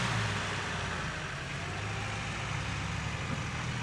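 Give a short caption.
Engines of off-road 4x4s (Daihatsu Feroza, Suzuki Jimny, Lada Niva), revving up and down one after another as they drive through a muddy pit, with mud and water spraying from the tyres.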